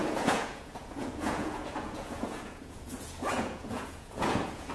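A dog barking, about four short barks spaced roughly a second apart.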